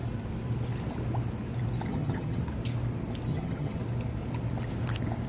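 Soft water sounds of a dog paddling through a swimming pool, over a steady low hum.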